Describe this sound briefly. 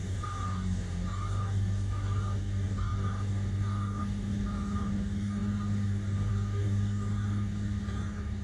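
JCB 436ZX wheel loader's Perkins 1006.6T six-cylinder turbo-diesel running hard.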